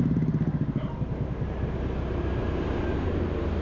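Vehicle engine running at road speed along a highway, a steady low hum under even road and wind noise.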